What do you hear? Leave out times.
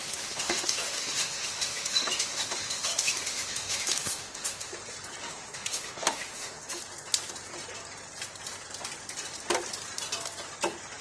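Rain falling: a steady hiss of rain with a dense patter of separate drops.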